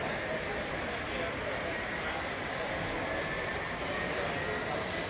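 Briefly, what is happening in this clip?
Steady crowd chatter of many people talking at once in a large, echoing exhibition hall.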